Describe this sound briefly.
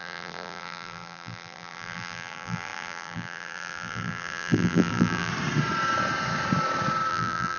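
Radio-controlled scale Bell 206L helicopter flying.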